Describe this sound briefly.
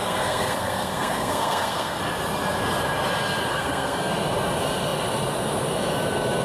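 The two Pratt & Whitney F119 turbofans of an F-22 Raptor run at low taxi power as the jet rolls past: a steady rushing jet noise with a high turbine whine.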